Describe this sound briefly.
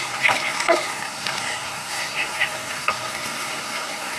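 A blade chopping and shaping a bamboo peg.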